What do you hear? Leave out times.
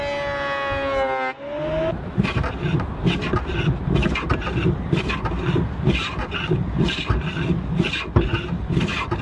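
Portable benchtop thickness planer running with a steady high whine as it cuts a rough pine post with nicked, worn blades.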